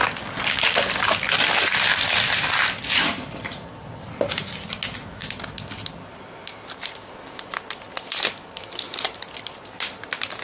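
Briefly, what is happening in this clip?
Wrapper of a dark chocolate bar being torn open and crinkled by hand: three spells of crackling.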